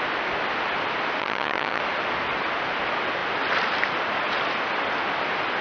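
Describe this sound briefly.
Steady hiss from a trail camera's microphone.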